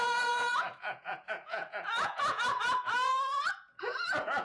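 A man and a woman laughing hard together in quick bursts, with a held high-pitched squeal at the start and another rising squeal about three seconds in.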